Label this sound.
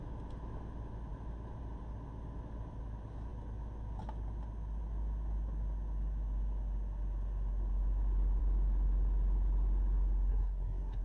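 truck engine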